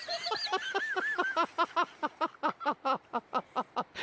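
High-pitched laughter, hard and sustained: a squealing laugh at first, then a rapid run of short 'ha' bursts, about five a second.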